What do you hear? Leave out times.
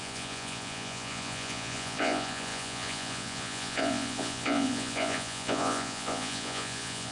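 Masala of onion, ginger-garlic paste and freshly added tomato purée sizzling in a non-stick kadai while a wooden spatula stirs it, with irregular scrapes and knocks of the spatula against the pan.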